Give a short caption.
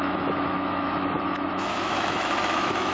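Heavy diesel engine running steadily under load, a low hum with a noisy top.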